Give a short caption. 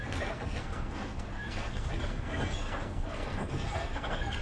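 Inside a moving bus: the engine running with a steady low rumble under constant clattering and rattling from the bus body and fittings as it rolls along the road.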